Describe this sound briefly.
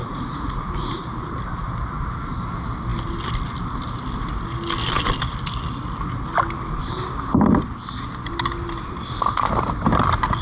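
Scattered knocks, scrapes and rattles as a small peacock bass is weighed on a lip-grip scale and handled over a plastic kayak.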